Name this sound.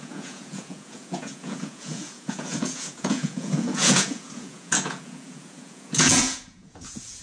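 nail gun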